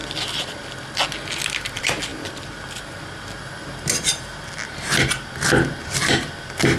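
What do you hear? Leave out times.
Kitchen knife chopping artichoke against a cutting board.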